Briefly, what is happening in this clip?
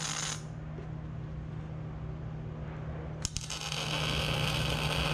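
Arc welder laying a series of tack welds on steel hitch hinges.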